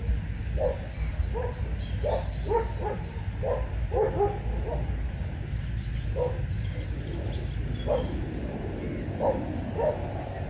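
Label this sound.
animal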